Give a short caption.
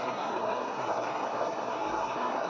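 MAPP gas hand torch burning steadily, its flame playing on a copper pipe joint at an AC compressor stub to heat it for brazing.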